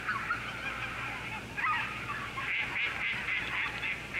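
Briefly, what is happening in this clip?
A flock of wild geese on the water calling continuously, many short honking calls overlapping.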